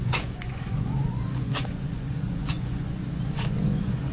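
A small pocket-knife blade scraping the bark off the base of an asoka (ixora) stem cutting in short strokes, with a sharp click about once a second, over a steady low background hum.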